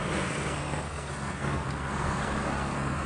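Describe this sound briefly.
Road traffic noise.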